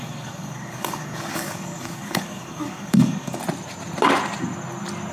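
Four sharp knocks at uneven intervals of about a second, like something hard striking wood; the last is the loudest, and the third is a duller thud.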